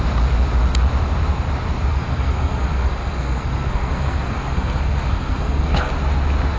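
Loud, steady outdoor background noise of a rainy street: an even rushing hiss over a deep low rumble, with two faint clicks, about a second in and near the end.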